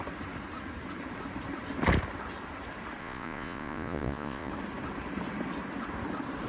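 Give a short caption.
Street traffic heard from a moving bicycle.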